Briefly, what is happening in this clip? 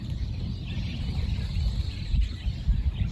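A large flock of budgerigars chattering in many high chirps as they fly overhead, over a low rumble.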